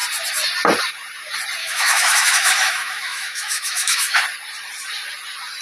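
Handling noise from fitting a carbon brush into a mixer grinder's motor: a sharp click about half a second in, then soft rubbing and scraping of a small metal spring and a screwdriver against the plastic housing.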